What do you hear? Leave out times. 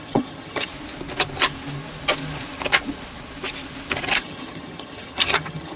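Light, sharp clicks and taps of 3D-printed plastic parts being fitted together: vault bolts and their linking arms set into the track and pressed onto the central cog's pins.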